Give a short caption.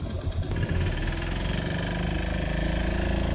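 Boat outboard motor idling with a fast, uneven pulse.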